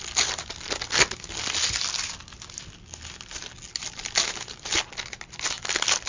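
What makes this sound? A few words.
foil wrapper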